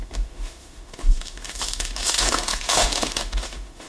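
Wrapper of a trading card pack crinkling and tearing as it is opened, loudest in the middle, after a few light clicks of cards being handled.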